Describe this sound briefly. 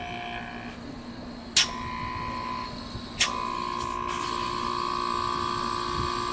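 Samsung 8-pyeong wall-mount air conditioner outdoor unit running: compressor and fan motor humming.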